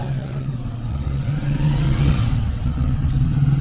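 A motor vehicle engine running, a steady low hum that grows louder over the first couple of seconds and then holds.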